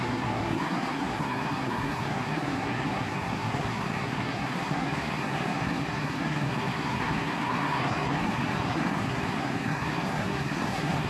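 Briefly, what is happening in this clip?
Heavy diesel truck engines of a fire engine and a Freightliner rescue ambulance running steadily as the ambulance pulls out of the station bay.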